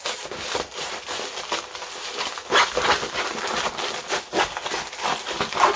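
Diamond Dotz kit's cardboard box and plastic packaging being handled and opened: irregular crinkles, rustles and light taps, with a couple of louder ones about two and a half and five and a half seconds in.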